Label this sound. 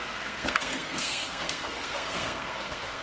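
bottling machine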